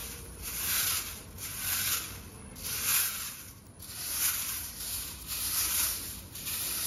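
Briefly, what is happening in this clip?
Long-handled bristle broom sweeping a bare dirt yard.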